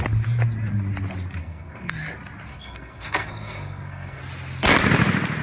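A firework artillery shell bursting inside a plastic bottle: one sharp, very loud bang about four and a half seconds in, which destroys the bottle.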